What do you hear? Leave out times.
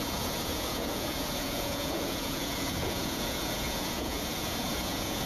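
Electric train pulling slowly into the platform: wheels clack over rail joints in a run of sharp clicks.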